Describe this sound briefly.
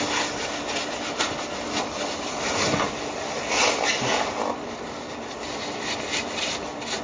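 Paper towel rubbing and rustling over the cast housing of an electric car's rear drive unit in a gloved hand, in short irregular strokes, wiping off spilled transmission fluid around the fill plug.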